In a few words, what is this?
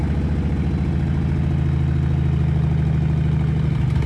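motorcycle engine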